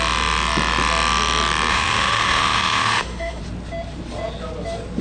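Electric pet clippers buzzing steadily as they shave a dog's belly for surgery, stopping abruptly about three seconds in; after that only soft rubbing of the skin being scrubbed. Short beeps repeat about twice a second throughout.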